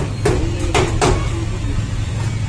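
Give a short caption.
Irregular sharp taps and knocks of a steel trowel on concrete hollow blocks and mortar as a block wall is laid, with voices talking in the background.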